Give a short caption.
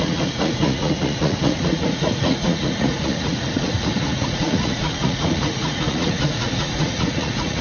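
Furness Railway No. 20, an 1863 Sharp Stewart 0-4-0 steam locomotive, running under steam with a fast, even exhaust beat and steady steam hiss, mixed with the rumble and clatter of train wheels on rail.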